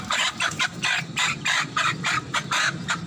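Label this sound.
chicken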